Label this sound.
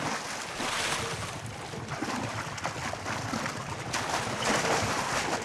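water splashing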